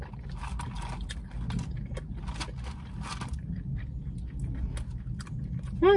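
Close mouth sounds of someone chewing French fries, with small wet smacks and clicks over a steady low hum. A short hummed "mm" about six seconds in.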